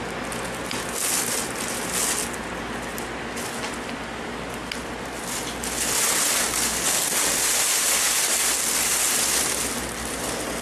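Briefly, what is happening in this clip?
Puppies at play.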